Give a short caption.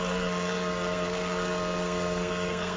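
Traxxas TRX 2.5 two-stroke nitro engine of an RC truck running at a steady high speed, its pitch holding level. It is being broken in on 33% nitro fuel with the needle set a touch rich.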